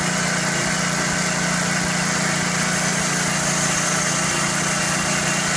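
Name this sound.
bandsaw sawmill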